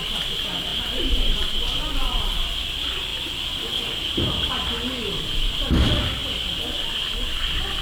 牡丹路222號, Mudan Township - In aboriginal tribal streets
Traffic sound, In aboriginal tribal streets, Insect cry, Frog croak
Pingtung County, Taiwan